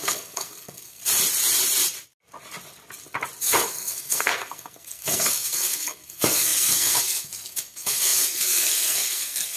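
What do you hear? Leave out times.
Thin plastic bag crinkling and rustling in irregular bursts as hands pack raw dumplings into it.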